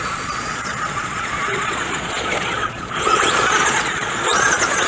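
Several Traxxas Bandit electric RC buggies racing, their motors whining with many overlapping rising and falling pitches as they speed up and slow down. The sound dips briefly just before the three-second mark, then grows louder as the pack passes close by.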